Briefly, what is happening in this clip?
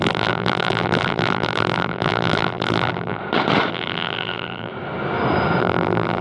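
Daytime fireworks salute with coloured smoke.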